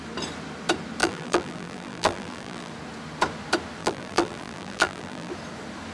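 A cleaver chopping through pork blood cake, crispy pork belly and intestines onto a wooden chopping block: about ten sharp, irregular chops that stop a little before the end. A steady low background hum runs underneath.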